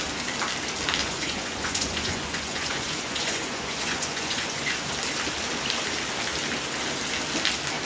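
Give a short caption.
Steady rain falling on a wet paved patio, with many individual drops tapping close by.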